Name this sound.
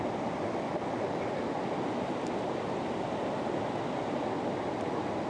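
river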